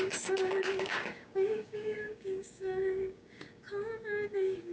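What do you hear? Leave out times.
A deck of tarot cards being shuffled by hand, a quick run of crisp card clicks.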